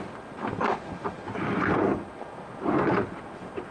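A few faint, separate knocks and rustles, roughly a second apart: handling noise around the caravan kitchen units.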